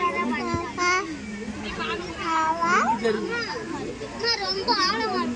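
Children's voices talking and calling out, high-pitched and continuous.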